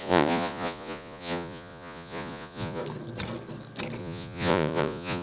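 Water poured from a plastic jug onto gravelly dirt at the base of a copper ground rod, splashing and soaking in irregularly, with some scraping and crunching of gravel as hands work the rod into the wet ground.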